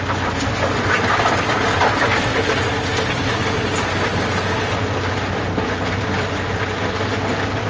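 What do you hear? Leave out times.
Skid steer loader engine running steadily while its hydraulically driven Sweepster hopper broom, with nylon-and-wire brushes, sweeps gravel off asphalt.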